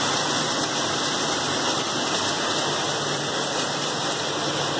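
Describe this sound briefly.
2005 Hobart CNA-S conveyor dishwasher running: a loud, steady rush of water spraying inside the wash chamber along with the machine's running noise.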